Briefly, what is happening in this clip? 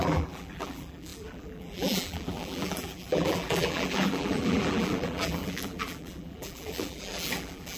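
Scissors cutting into a cardboard box.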